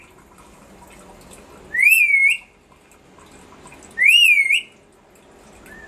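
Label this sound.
lory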